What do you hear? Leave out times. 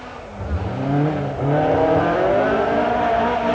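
Rally car engines revving hard, the pitch climbing and dropping again and again with throttle and gear changes.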